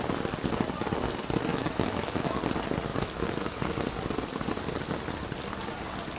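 Steady rain falling, a dense, even patter of drops hitting a nearby surface and the flood water.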